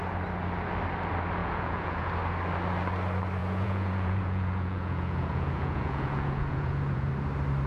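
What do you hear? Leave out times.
Supercar engines in street traffic.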